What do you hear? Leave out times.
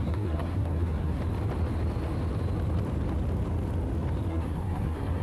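Wind rumbling steadily on the microphone of a small boat under way.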